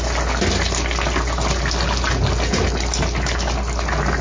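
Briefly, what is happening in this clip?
Spicy red-sauced chicken stew bubbling at a steady boil in a stainless steel pot.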